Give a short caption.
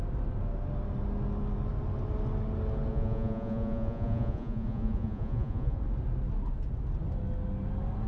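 Mazda RX-8's twin-rotor Wankel rotary engine, heard from inside the cabin while driven hard, its pitch climbing and dropping back several times over loud road and tyre noise.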